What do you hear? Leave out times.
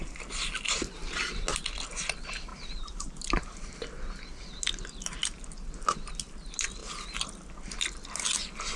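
Someone eating, chewing and crunching close up, with many sharp irregular clicks.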